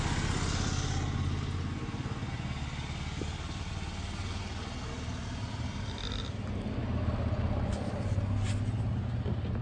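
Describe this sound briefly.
Motor vehicle passing on the road.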